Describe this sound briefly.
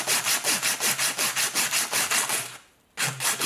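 Coarse P80 sandpaper rubbed by hand back and forth along a wooden hammer handle in quick, even strokes.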